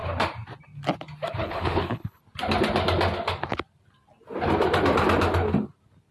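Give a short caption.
Domestic pigeons cooing over and over, a steady run of low, pulsing coos. Several short, louder rustling bursts break in.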